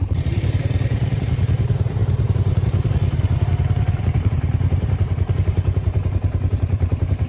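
Pickup truck engine running steadily close by, a low even throb.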